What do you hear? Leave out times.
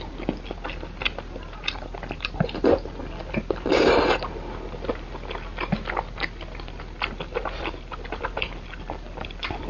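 Close-miked eating of thick, chewy noodle strips in chili oil: a steady run of wet chewing and mouth smacks.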